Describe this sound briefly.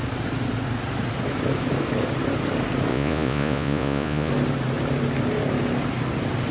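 Vehicle engines running steadily in slow traffic, over the swish and splash of water churned up as the vehicles wade through floodwater covering the road.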